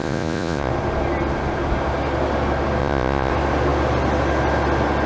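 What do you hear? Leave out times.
Steady vehicle engine and traffic noise, a low hum under a broad rush, changing abruptly several times as the shots cut.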